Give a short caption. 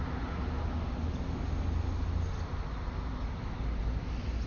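Road traffic on city streets.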